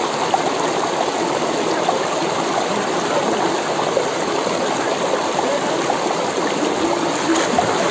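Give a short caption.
Shallow mountain river flowing: a steady, even rush of running water.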